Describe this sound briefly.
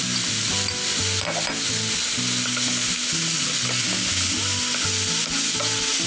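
Sliced champignon mushrooms and onion frying in oil in a pan: a steady sizzle, with a wooden spatula tapping and scraping against the pan as it stirs.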